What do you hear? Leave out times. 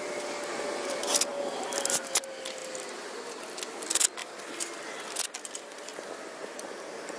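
Hand-repair work noises: scattered sharp clicks and small metallic handling sounds over a faint steady background hum.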